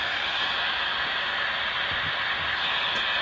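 Steady static-like hiss played through a smartphone speaker. It switches on abruptly just after the start. It is the spirit-board app's sound while it waits for the next letter to be spelled.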